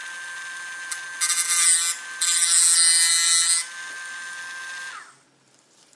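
Dremel rotary tool with a metal cut-off wheel spinning up to a steady high whine, then grinding into a metal rod twice for about a second each, a loud hissing rasp, before it is switched off and winds down about five seconds in.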